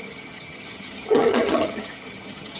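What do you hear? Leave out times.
Cooking oil heating in a frying pan, crackling and spitting faintly.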